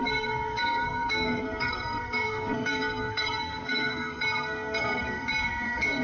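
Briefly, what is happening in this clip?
2-6-6-2 steam locomotive standing with steam hissing.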